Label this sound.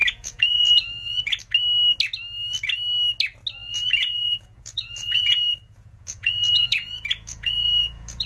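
tailorbird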